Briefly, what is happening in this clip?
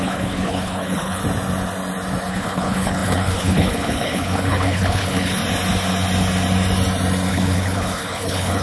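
Two Kubota DC70 rice combine harvesters running under load while cutting and threshing rice, their diesel engines giving a steady, even hum.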